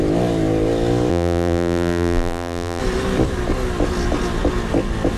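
Honda Pop 110i's single-cylinder engine running through a tin exhaust (escape de lata) while riding, holding a fairly steady note. In the second half short sharp pops break through about three times a second.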